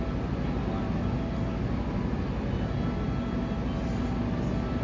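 A steady low mechanical hum with a constant drone, like an engine or machinery running nearby, holding an even level throughout.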